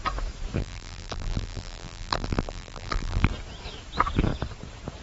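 Wooden-toothed hand rake (karasiya) dragged and knocked through lumpy soil, mixing compost into a nursery bed: irregular scraping thuds and knocks of wood against clods.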